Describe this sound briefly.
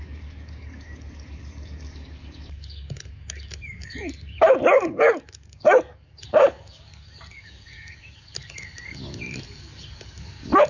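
A dog barking in two bouts of sharp barks.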